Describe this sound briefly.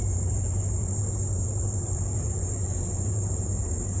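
Steady high-pitched chorus of summer insects, unbroken throughout, over a low steady rumble; no dog barking or howling is heard.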